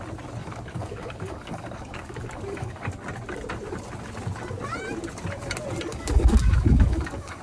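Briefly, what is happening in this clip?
A flock of domestic pigeons cooing while they peck at feed.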